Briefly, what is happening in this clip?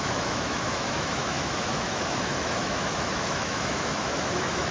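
Steady rushing of several small waterfalls pouring into a pool.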